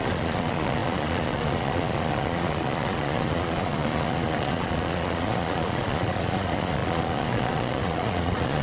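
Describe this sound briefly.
Cessna 310 cabin noise on final approach: twin piston engines and propellers running steadily, with a steady hum under a rushing airflow hiss.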